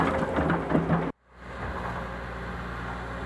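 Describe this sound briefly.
Sumitomo crawler excavator's diesel engine running steadily as it clears scrub.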